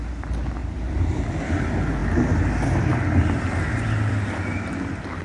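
The 490cc single-cylinder engine of a c.1952 Norton International idling steadily, with wind buffeting the microphone. It swells a little around the middle and eases off near the end.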